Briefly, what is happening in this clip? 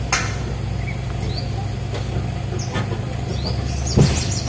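Outdoor ambience: a steady low hum under scattered sharp clicks.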